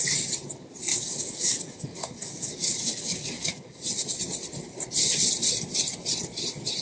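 Hands squeezing and stretching a soft silicone gorilla squeeze toy: faint, irregular rubbing and squishing of skin on rubber, with small clicks.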